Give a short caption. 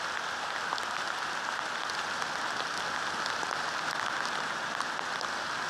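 Steady hiss of heavy rain.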